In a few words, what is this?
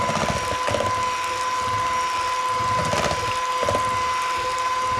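hand mixer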